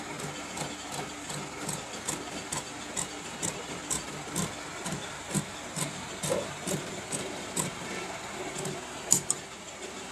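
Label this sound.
scissors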